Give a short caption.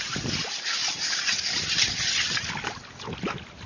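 Hands splashing and sloshing in shallow river water at a muddy bank, in two loud spells of splashing.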